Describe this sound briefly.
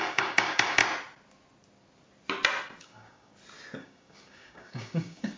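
Knife chopping dark chocolate on a wooden cutting board.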